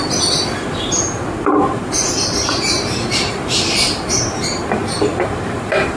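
Small birds chirping in short high bursts in the background, with two sharp knocks from kitchen things being set down on the worktop, the second as a wooden rolling pin is handled.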